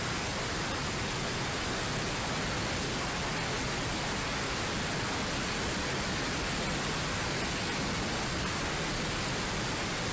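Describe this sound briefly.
Steady, unbroken rushing hiss carried on the analog FPV video link's audio channel, with a faint thin high tone running through it.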